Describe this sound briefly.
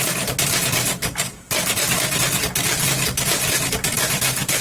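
1892 Chicago No. 1 (Munson) typewriter being typed on.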